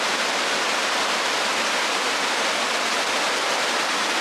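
River water rushing over shallow rocky rapids and ledges, a steady, even rush.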